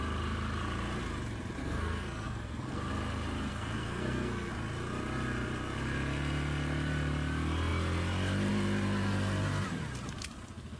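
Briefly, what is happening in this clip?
Yamaha Grizzly ATV's single-cylinder four-stroke engine running.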